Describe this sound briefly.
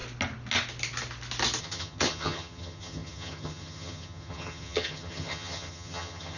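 Cardboard shipping box being cut open along its packing tape with scissors and its flaps and packing handled.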